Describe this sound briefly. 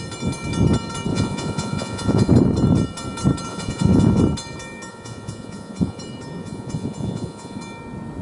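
NJ Transit diesel locomotive's multi-chime air horn blowing.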